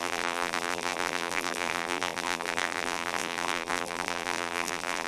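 An audience applauding: many hands clapping together in a steady, dense patter.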